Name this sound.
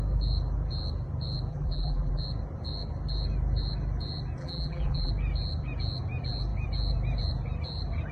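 cricket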